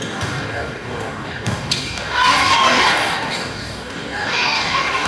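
A volleyball being served and played: a few sharp smacks of hands on the ball, echoing in a gymnasium, with voices calling out twice in between.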